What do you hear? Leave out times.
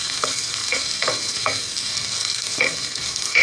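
Chopped onion and garlic sizzling in oil in a wok, with a wooden spoon scraping and knocking against the pan at irregular moments as it is stirred.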